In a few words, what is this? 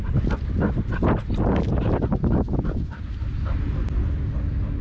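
dog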